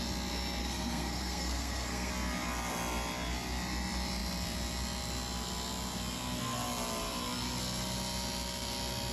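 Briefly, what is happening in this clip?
Small 12-volt diaphragm pump of a homemade beer carbonation rig running with a steady hum, circulating beer through hoses and a keg.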